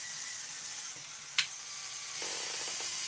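LEGO Power Functions electric motor running steadily, driving the Technic gearing that slowly lowers the crane's outrigger feet. A sharp click comes a little under one and a half seconds in, and a lower hum joins about halfway through.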